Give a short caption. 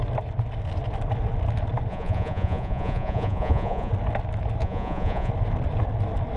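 Mountain bike ridden fast over a dirt woodland trail, heard from a camera mounted on the bike or rider: a steady rush of wind on the microphone and tyre rumble, with frequent small rattles and clicks as the bike goes over bumps.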